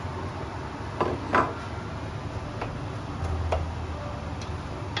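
Wooden spoon and a small bowl knocking against an enamel pot as food is tipped in and stirred: a handful of separate knocks, the loudest pair about one and a half seconds in, over a low steady hum.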